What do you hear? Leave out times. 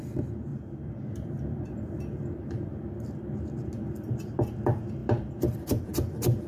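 Cleaver knocking on a thick round wooden chopping block as ginger is cut.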